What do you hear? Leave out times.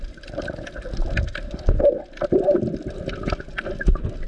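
Water rushing and gurgling around a submerged camera, heard underwater, in irregular muffled surges as the swimmer moves over the reef.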